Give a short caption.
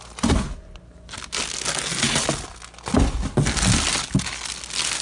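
Clear plastic garment bags crinkling and rustling in irregular bursts as bagged shirts are handled in a cardboard box, with a few sharp knocks.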